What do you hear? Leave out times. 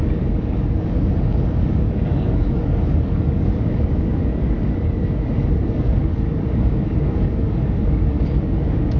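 Cabin noise of an Airbus A320-232 on approach, heard beside the wing: a steady rush of airflow and IAE V2500 turbofan engine noise with a constant low hum and a faint high whine.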